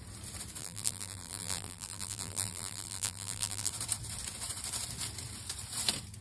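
Pine-straw nest bedding rustling and crackling, with small clicks, as a broody Royal Palm turkey hen reaches out and rolls chicken eggs into the nest with her beak. The sharpest crackle comes about six seconds in, over a low steady hum.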